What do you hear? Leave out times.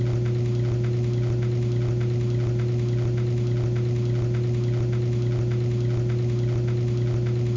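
Steady low hum with a fainter, higher steady tone above it, and a faint rapid ticking texture underneath.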